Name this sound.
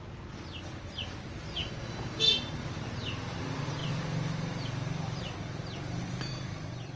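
birds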